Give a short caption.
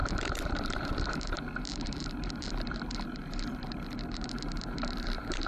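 Mountain bike running fast down a rough forest dirt trail: a continuous rumble of tyres over dirt and stones with the bike rattling.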